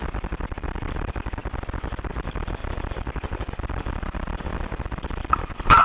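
Steady electrical buzz from a helmet camera's microphone, loud and unchanging throughout, with one sharp loud pop about five and a half seconds in.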